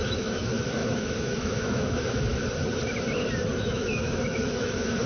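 Honeybees from a swarm humming steadily around a hive, under a low rumble, with a few short high chirps near the start and again around three and a half seconds in.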